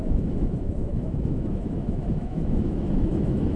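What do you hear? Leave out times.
Air rushing over an action camera's microphone during a tandem paraglider flight.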